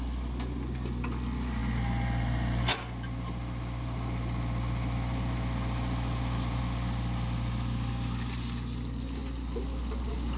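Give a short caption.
Sany SY55C mini excavator's diesel engine running steadily while the machine digs mud, with a few sharp knocks scattered through.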